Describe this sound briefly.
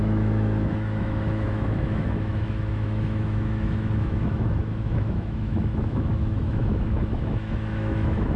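Outboard motor of a Progress aluminium motorboat running steadily under way, with wind on the microphone and rushing water.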